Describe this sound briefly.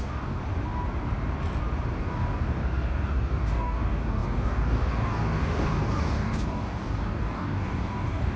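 City street traffic with buses and cars idling and creeping in a queue, a steady low engine rumble.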